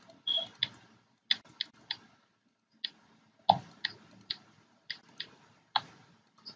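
Irregular sharp clicks of a computer being worked by hand, over a dozen at uneven spacing, some in quick pairs.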